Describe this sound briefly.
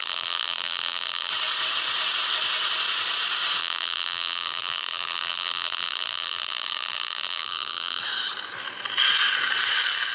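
Piezoelectric bone-surgery handpiece cutting a lateral window into the upper jawbone for a sinus lift.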